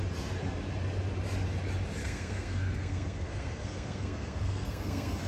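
Freight train of autorack cars rolling past on the rails, a steady loud rumble with a low drone underneath, the train picking up speed.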